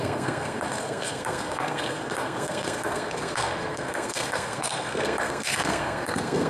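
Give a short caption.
Table tennis rally: the ball clicking off the players' bats and bouncing on the table, sharp pings coming in a quick, irregular sequence.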